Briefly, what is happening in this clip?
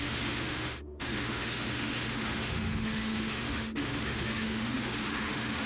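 Water running steadily into a tub, as when an inflatable birth pool is being filled.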